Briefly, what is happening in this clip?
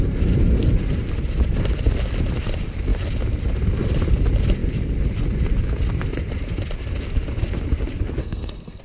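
Mountain bike ridden along a dirt forest singletrack, close to the microphone: knobby tyres rolling over roots, stones and rock, with the frame, chain and parts rattling and knocking over the bumps.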